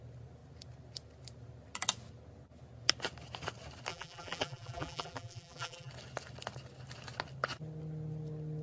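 Scissors snipping a laundry detergent pod, then a wooden stick stirring and scraping in a plastic bowl of glue and detergent: a dense run of small irregular clicks and taps. A steady low hum comes in near the end.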